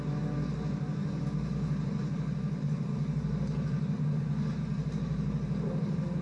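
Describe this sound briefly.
Film soundtrack: a vehicle engine running steadily with a low, pulsing rumble, as a driver heads through a rainy night, played back through a television speaker.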